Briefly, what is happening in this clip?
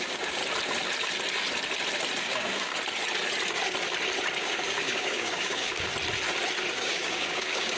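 Steady rush of water running through a small coffee pulper as it pulps ripe coffee cherries.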